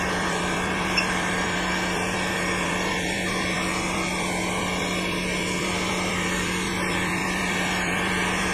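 Hot air rework station blowing steadily on the CPU's solder-ball bridges: an even rushing hiss with a low steady hum under it, and one small click about a second in.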